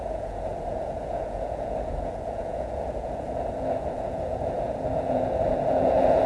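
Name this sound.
noise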